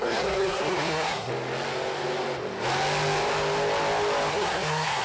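Monster truck engine held at high revs while spinning donuts, its pitch dipping briefly twice, about a quarter second in and again near three seconds, then climbing back.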